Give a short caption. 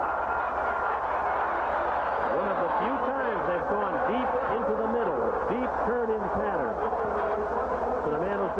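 Stadium crowd at a football game: a large crowd shouting and cheering steadily, many voices overlapping.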